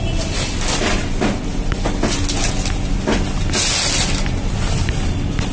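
Sarees being handled and spread out by hand on a shop counter: soft cloth rustling and scattered light taps, with one louder rustling swish about three and a half seconds in.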